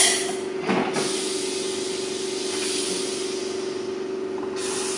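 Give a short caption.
Air-powered tyre changing machine at work: a steady machine hum.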